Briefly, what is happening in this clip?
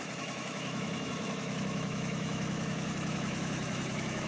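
2016 Kubota B26 compact tractor's three-cylinder diesel engine running steadily near idle, its note shifting several times as the front loader hydraulics raise the bucket.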